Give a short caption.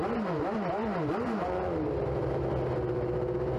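Formula One racing car engine running at idle and blipped hard several times in quick succession in two spells, the revs rising and falling sharply.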